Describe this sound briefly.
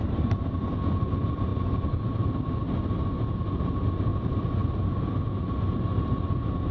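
Steady low rushing noise inside the cabin of the Shanghai maglev train running at speed.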